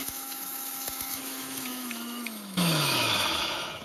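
Sumeet Traditional mixer grinder motor running on high, grinding dried turkey tail mushroom. After about two seconds its pitch starts to fall as it winds down, with a brief louder rush of noise near the three-second mark.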